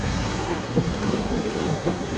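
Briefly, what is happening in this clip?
Churning, splashing sea water thrown up by a lunge-feeding whale surfacing right beside a kayak, with wind on the microphone.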